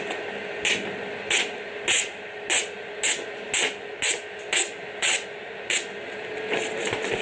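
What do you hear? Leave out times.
Paring knife slicing through a printed paper page in test cuts of its edge: a long slicing hiss.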